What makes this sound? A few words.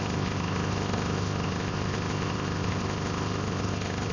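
lawn tractor engine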